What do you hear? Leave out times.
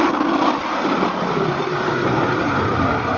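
ION electric ice auger with a Fin Bore blade drilling through layered lake ice: the motor runs under load and the blade grinds and scrapes through the ice at a steady, loud level.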